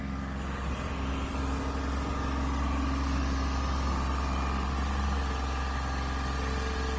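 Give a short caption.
A vehicle engine idling steadily.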